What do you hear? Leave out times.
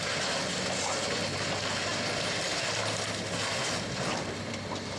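Link-Belt 210X hydraulic excavator's diesel engine running under load, its note wavering as the hydraulics work, while the machine tears into a wood-framed building.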